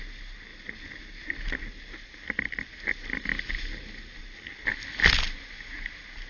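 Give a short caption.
Water rushing and splashing past a windsurf board at speed, with wind buffeting the boom-mounted camera's microphone.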